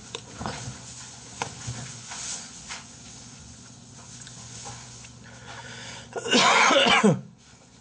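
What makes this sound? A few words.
desk objects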